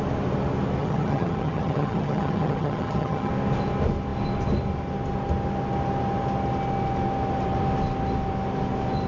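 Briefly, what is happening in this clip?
A Scania double-decker bus's diesel engine and driveline heard from inside the moving bus.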